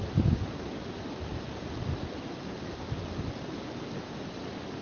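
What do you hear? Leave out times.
Rocky mountain river rushing over boulders, a steady even roar of water.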